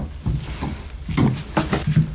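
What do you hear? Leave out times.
Metal clicks and knocks of a tubular shower-valve socket wrench being fitted over a shower stem valve and levered round with a screwdriver through it.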